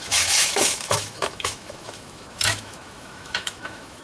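A handful of sharp plastic-and-metal clicks and knocks, the loudest a little past the middle: a clear plastic compartment box of metal eyelets being shut and set aside, and metal eyelet-setting pliers being picked up.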